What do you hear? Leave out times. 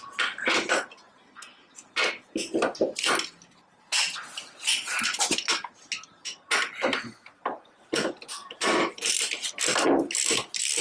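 Hand ratchet wrench clicking as brake caliper mounting bolts are run in and tightened.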